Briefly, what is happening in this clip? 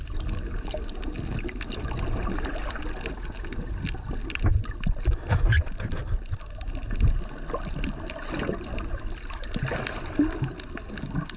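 Muffled underwater water noise: a steady low rumble with sloshing and gurgling, broken by a few dull knocks.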